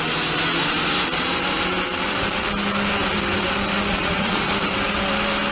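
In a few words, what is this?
drone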